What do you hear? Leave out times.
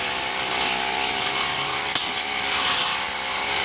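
Backpack brush cutter engine running at high speed as the cutting head slashes through grass and weeds. The engine pitch wavers slightly as it works.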